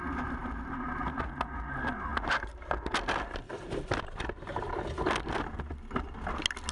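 Rally car rolling over at speed, heard from inside the cockpit: the engine running at first, then repeated heavy crashes, crunching and scraping as the body tumbles along the gravel stage.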